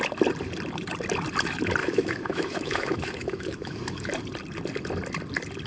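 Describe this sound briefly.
Water splashing and sloshing as a squid tube is rinsed and squeezed by hand in a shallow rock pool, washing the ink and guts out of it.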